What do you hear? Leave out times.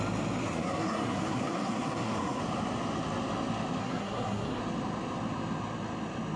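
JCB 3DX backhoe loader's diesel engine running steadily as the machine drives and manoeuvres over loose soil.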